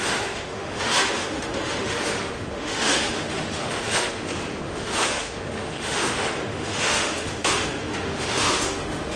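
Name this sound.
metal clanking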